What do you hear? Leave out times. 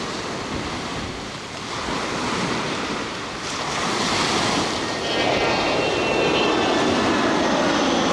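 Surf breaking and washing ashore.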